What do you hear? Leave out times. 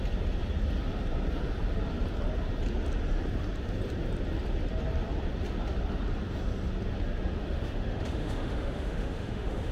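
Steady ambience of a large, busy airport terminal hall: a continuous low rumble with a faint hubbub of people moving about.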